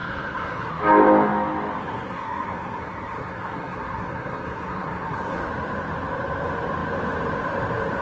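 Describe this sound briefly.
Osaka Metro 80 series linear-motor subway train departing.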